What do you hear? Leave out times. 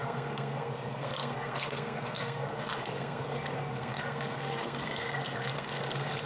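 Ice cubes clinking and knocking against a drinking glass as an iced dalgona latte is stirred with a straw.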